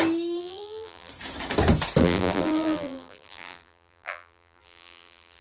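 Knocks on brickwork, then a loud crash of a chunk of brick and mortar coming down about one and a half seconds in. Wordless exclaiming voices come before and after the crash.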